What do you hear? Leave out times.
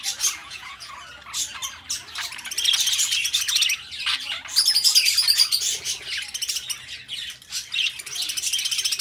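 A flock of budgerigars chirping and chattering together, many calls overlapping in a continuous stream with a few brief lulls.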